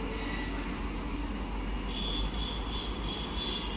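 Distant WDP4D diesel locomotive approaching, its 16-cylinder EMD two-stroke engine and wheels making a steady low rumble. A faint high steady whine joins about halfway through.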